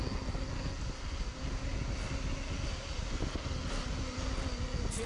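Wind rushing over a bike-mounted action camera's microphone as a mountain bike rolls along asphalt, with a faint steady hum from the knobby tyres on the road.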